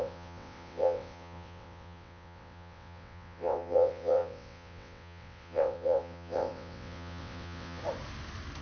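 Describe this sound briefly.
A dog barking repeatedly.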